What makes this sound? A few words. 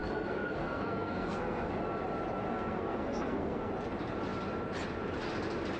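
freight train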